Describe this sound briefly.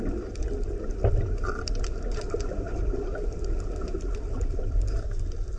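Underwater ambience heard with the microphone submerged: a steady low rush of moving water, with many faint scattered clicks and a few louder knocks.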